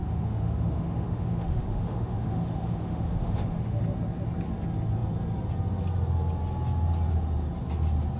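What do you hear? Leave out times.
Bus engine and tyre noise heard from inside the passenger cabin.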